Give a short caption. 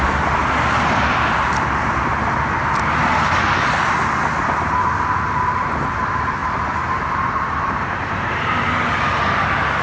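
Road traffic passing close by.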